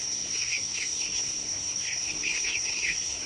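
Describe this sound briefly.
Wild birds chirping in short, scattered calls over a steady high-pitched drone.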